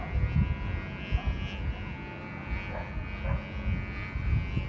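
A sumba kite's noisemaker buzzing steadily in the wind overhead, with gusts of wind rumbling on the microphone.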